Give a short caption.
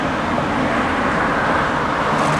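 Steady road traffic noise, an even rushing hum of passing vehicles.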